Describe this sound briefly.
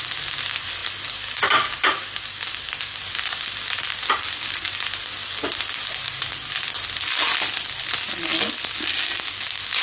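Nigerian fried rice sizzling steadily in a non-stick frying pan.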